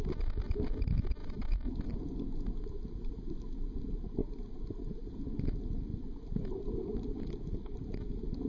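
Muffled underwater rumble of water moving against a submerged camera, with scattered faint clicks; it cuts off suddenly near the end.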